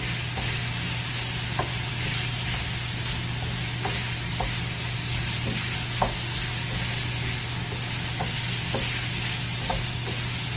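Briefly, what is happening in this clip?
Sliced meat sizzling in a frying pan while a wooden spatula stirs and turns it, with scattered light clicks and scrapes of the spatula against the pan. A steady low hum runs underneath.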